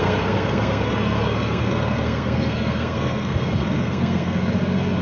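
Tractor engine running with a steady low hum.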